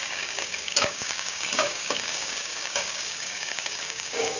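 Sliced garlic, shallots and red chillies sizzling in hot oil in a non-stick wok, stirred with a metal slotted spatula that clicks and scrapes against the pan several times.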